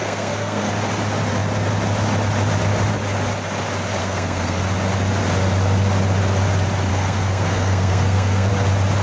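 All-terrain vehicle's engine running steadily with a low drone, growing louder about halfway through.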